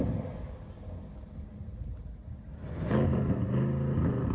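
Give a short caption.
Audi C8 RS7's twin-turbo V8 exhaust, fitted with a 034Motorsport Res-X resonator delete, being revved while stationary.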